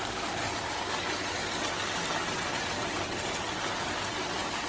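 A frying pan of onions and mixed vegetables in sauce sizzling steadily in a little oil.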